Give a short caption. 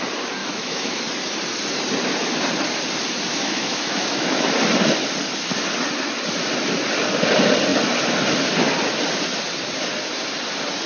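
Wind rushing over the camera microphone during a downhill run, mixed with the steady hiss and scrape of a snowboard sliding over packed snow.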